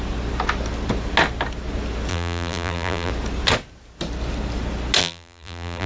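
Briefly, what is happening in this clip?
Irregular sharp clicks and taps over a steady low hum, typical of handling noise from a handheld camera being moved around.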